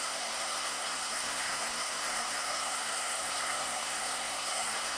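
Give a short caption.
Hair dryer blowing, drying freshly applied paint on a polymer clay sculpture before the next highlighting coat.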